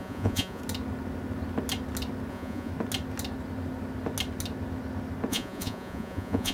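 CB linear amplifier's keying relay clicking in and out, a pair of sharp clicks about once a second, as the amp is keyed and unkeyed over a steady power-supply hum. The relay's contacts have just been burnished after it was sticking latched.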